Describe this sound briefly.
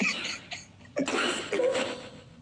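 A person laughing in three breathy bursts, stifled and spluttering, with short pauses between them.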